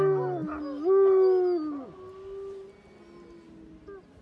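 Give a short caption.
A wolf and a dog howling together in long, overlapping howls at different pitches, with a lower voice held under a higher one.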